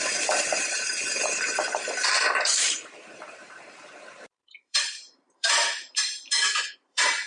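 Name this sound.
pot and utensil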